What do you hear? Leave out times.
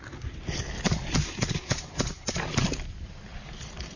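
Handling noise from a camera carried by someone running through dense forest undergrowth: irregular rustling and scraping as leaves and branches brush past, with knocks and footfalls jolting the microphone.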